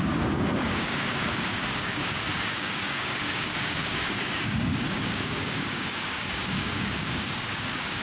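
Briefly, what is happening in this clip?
Steady rain hissing under rolling thunder.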